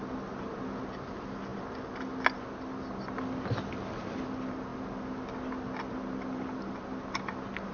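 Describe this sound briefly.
Scattered small clicks and ticks of screws and a screwdriver being worked into the back of a tachometer's chrome metal housing, over a low steady hum.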